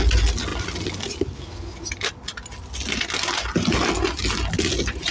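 Hands crushing and crumbling blocks of dyed, reformed gym chalk: dry crunching and crackling as the chalk breaks apart, with one sharp snap a little under two seconds in, then more crumbling.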